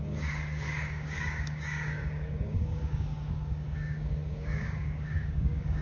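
Birds calling: a run of four short calls about half a second apart in the first two seconds, then more calls from about four seconds in, over a steady low hum.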